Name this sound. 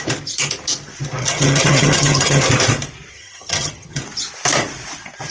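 sewing machine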